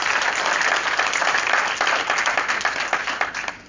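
Audience applauding: dense clapping that thins out and stops near the end.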